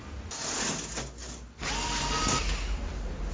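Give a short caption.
Clicks and clinks of metal parts and a screwdriver as an old aluminium-bodied jigsaw is taken apart.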